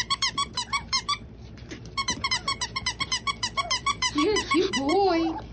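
Rubber squeaky dog toy squeezed by hand in rapid runs, about seven squeaks a second, with a short pause about two seconds in. Near the end a few lower, sliding vocal sounds join in.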